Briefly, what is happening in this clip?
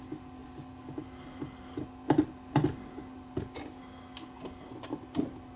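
Irregular clicks and taps of a screwdriver against the metal plates and small parts of a turntable's auto-return mechanism, over a steady low hum.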